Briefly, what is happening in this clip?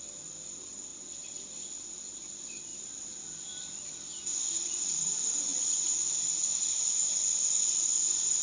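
Insects singing in the grass.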